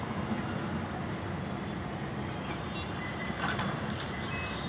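Steady hum of distant city road traffic heard from high above the street, with a few faint short car-horn tones about three and four and a half seconds in.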